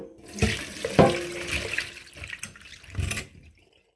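Water poured out of a glass bowl into a stainless steel sink, splashing through a steel steamer basket, with a few sharp knocks as the artichoke pieces drop onto the metal. The pouring stops about half a second before the end.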